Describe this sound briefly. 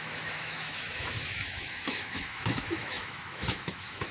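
Outdoor ambience.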